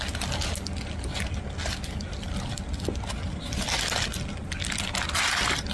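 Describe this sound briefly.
Paper food wrapper crinkling and rustling while a burrito is bitten and chewed: scattered irregular crackles, over a faint steady low hum.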